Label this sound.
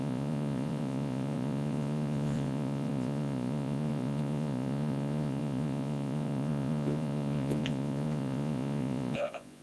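electrical hum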